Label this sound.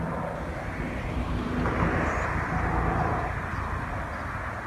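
helicopter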